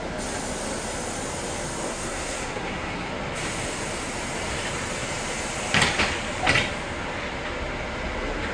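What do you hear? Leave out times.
Steady running noise heard inside a moving city bus, with stretches of added high hiss.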